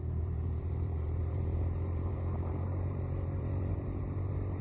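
Motorcycle engine running steadily at cruising speed, heard from the rider's seat, with a strong low rumble and no change in pitch.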